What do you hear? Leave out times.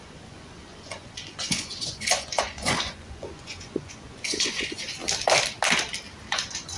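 An eight-week-old kitten playing with a toy mouse beside a fabric pop-up play tunnel: a faint, irregular run of rustles, scrapes and light taps.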